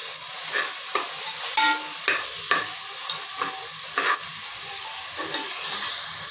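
Chopped onions sizzling in hot oil in an aluminium pressure cooker while a perforated steel spatula stirs them, scraping and clicking against the pot every second or so. The onions are being sautéed until they turn light pink.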